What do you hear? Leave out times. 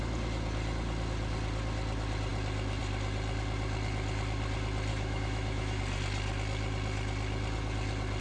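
Heavy farm diesel engine running steadily.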